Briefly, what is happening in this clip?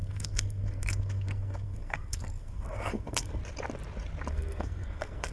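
Close-miked chewing and wet mouth sounds of a person eating rice and dal by hand, a constant run of small smacking clicks.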